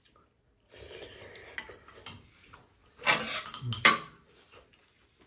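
Metal spoons and chopsticks clinking and scraping against metal bowls on a tray during a meal. The loudest clatter comes a little past halfway, followed by a sharp clink.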